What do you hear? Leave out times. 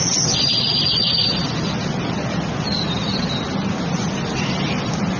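Birds chirping.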